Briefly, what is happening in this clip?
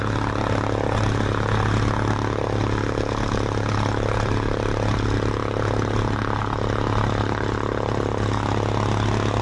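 Steady engine drone, a constant low hum that holds the same pitch and loudness throughout.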